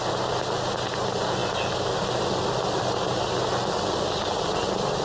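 Steady hiss and low hum of an old film soundtrack, with a few faint scattered clicks.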